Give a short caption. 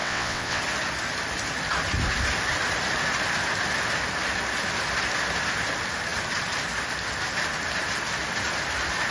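Heavy rain pouring onto paving and puddles: a steady, dense hiss with scattered sharp drop impacts.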